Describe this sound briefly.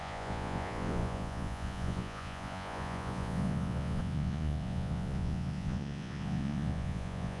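Road traffic noise.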